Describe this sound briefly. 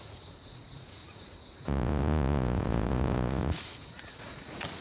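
Peach-tree leaves rustling as a hand moves through the branches to pick the fruit, with a few sharp clicks and an insect trilling steadily in the background.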